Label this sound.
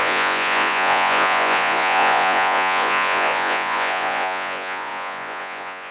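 crowd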